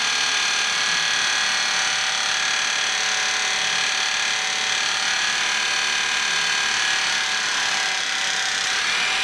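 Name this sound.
power tool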